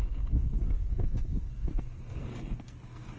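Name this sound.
wind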